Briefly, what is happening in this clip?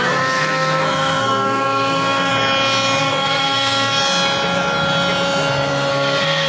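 Align T-Rex 700 radio-controlled helicopter in flight: a steady high whine of rotor and drivetrain with many overtones, dipping and recovering in pitch several times.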